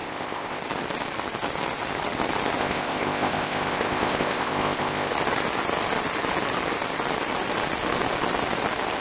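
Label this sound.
rain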